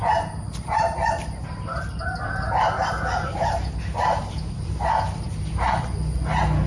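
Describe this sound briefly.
Chickens calling.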